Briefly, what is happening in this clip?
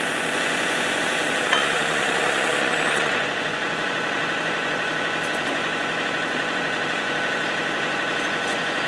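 John Deere compact tractor's engine running steadily at idle, driving the hydraulics of a John Deere 47 backhoe as its boom is raised.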